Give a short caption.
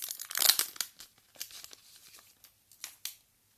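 Foil wrapper of a Yu-Gi-Oh! Maximum Gold El Dorado booster pack being torn open and crinkled by hand.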